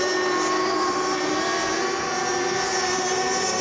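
Engines of radio-controlled racing power boats running flat out on the water, a steady high-pitched whine made of several held tones.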